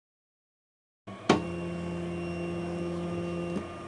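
About a second of silence, then a sharp click and a CTC desktop 3D printer running with a steady hum of several pitched tones, which shift slightly near the end.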